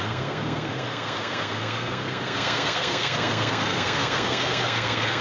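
Toyota FJ Cruiser's V6 engine running with a low drone that rises and falls as it crawls over a muddy track. Its tyres splash and hiss through muddy puddles, louder from about two and a half seconds in.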